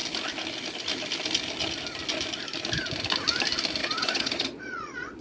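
Little Live Pets toy mouse's small electric motor buzzing with rapid clicking, with a few short, high chirping squeaks over it. The buzzing stops near the end, leaving one last short squeak.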